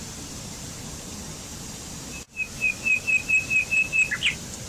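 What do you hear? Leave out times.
Rocky mountain stream running in a steady rush.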